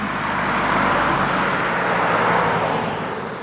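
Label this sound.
car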